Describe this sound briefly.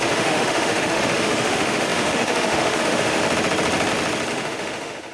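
Recorded machine-gun fire.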